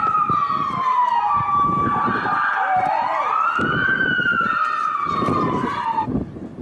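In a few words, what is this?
siren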